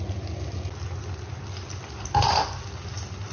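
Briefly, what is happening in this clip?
Banana fritters sizzling steadily as they deep-fry in olive oil in a pan. A few sharp clicks cut through.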